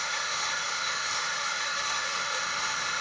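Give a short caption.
Small benchtop milling machine's spindle running steadily with a high motor whine as its twist drill feeds down into a bar held in the vise.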